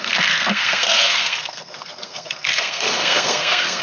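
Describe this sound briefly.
Two scoops of pig feed poured into a wooden trough, each a brief rattling pour with scattered clicks.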